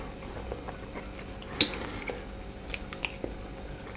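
Soft close-up mouth sounds of a person chewing food, with a few small wet clicks, the sharpest just before two seconds in.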